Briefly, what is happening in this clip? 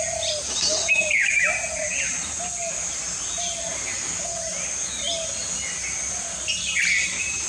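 Wild forest birds calling.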